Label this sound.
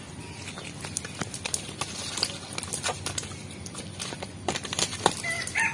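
rooster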